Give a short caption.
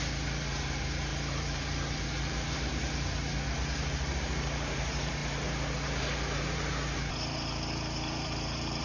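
Pressure washer's engine running steadily while its wand sprays water against vinyl siding and a garage door.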